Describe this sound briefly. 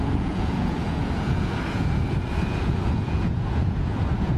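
Street traffic at a city crossing: cars and a van passing with a continuous engine and tyre rumble.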